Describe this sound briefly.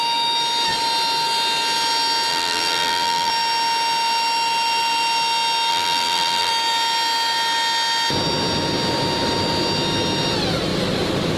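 Military transport aircraft's engines.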